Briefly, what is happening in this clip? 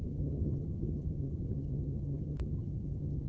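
Underwater ambience picked up by a camera below the surface: a steady low rumble of moving water, with a few faint scattered clicks.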